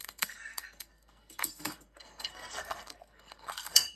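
Cooked crabs' hard shells and legs clattering and scraping against one another and the pot as they are pulled out of the pile, in irregular clicks and rustles, with a sharp clack and a short ring near the end.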